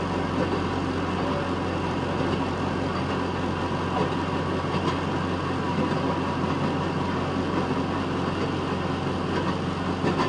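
Railroad motorcar (speeder) running steadily along the track: a constant engine hum mixed with wheel noise on the rails, with a few sharp clicks, two close together near the end.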